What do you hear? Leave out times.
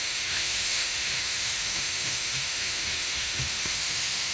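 Minced beef sizzling steadily as it fries in a little oil in a nonstick pan, stirred and broken up with a wooden spatula.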